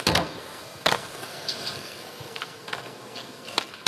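Skateboards on concrete: a loud board landing clack shortly after the start, another hard clack about a second in, scattered lighter clicks, and a sharp clack near the end, over the steady roll of urethane wheels.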